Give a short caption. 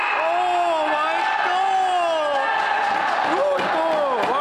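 Ball hockey arena sound: players' voices and shouts echoing in the hall, with repeated knocks and slams of sticks and ball on the floor and boards.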